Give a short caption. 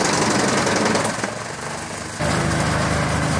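Tractor-driven wood chipper running.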